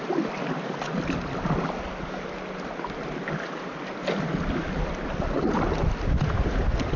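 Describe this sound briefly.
Paddle strokes splashing and water rushing around an inflatable kayak as it moves into faster, rippled current.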